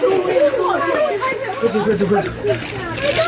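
Several people talking over one another, with a higher-pitched voice rising near the end.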